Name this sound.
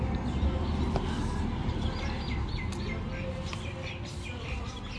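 birds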